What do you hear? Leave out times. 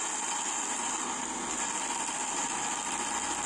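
Philips HR1731 blender motor running empty, a steady whine.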